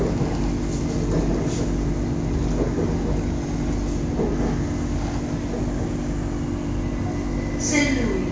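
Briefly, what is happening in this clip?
Elevated BTS Skytrain electric train heard from inside the car while running.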